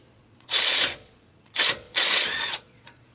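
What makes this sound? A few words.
impact driver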